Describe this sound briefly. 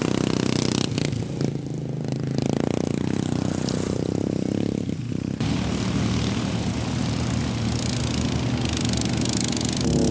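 Racing lawn mowers' engines running hard around the track, several machines passing close by one after another, their engine notes swelling and fading over a continuous engine drone.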